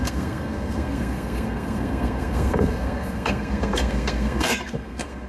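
Pliers gripping and turning a nut on a galvanized steel bracket bolted to a plastic wheeled bin, giving scattered metal clicks and taps, the sharpest about four and a half seconds in. A steady low rumble runs underneath.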